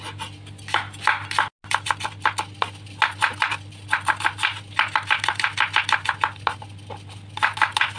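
Knife slicing garlic cloves on a cutting board: quick runs of short chopping strokes, about five or six a second, in bursts with brief pauses.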